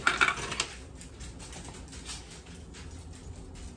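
A few light clinks and scrapes of a fork against a plastic tub and a bowl in the first second, then faint scattered handling ticks.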